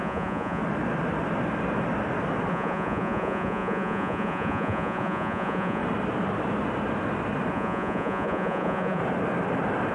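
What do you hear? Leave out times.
Boeing 747's jet engines producing a steady, loud rumble.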